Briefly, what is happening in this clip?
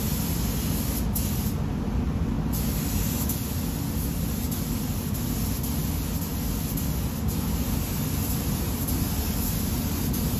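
Gravity-feed paint spray gun hissing as pearl white paint is sprayed onto car bumpers. The hiss drops out briefly several times where the trigger is let off between passes, over a steady low rumble.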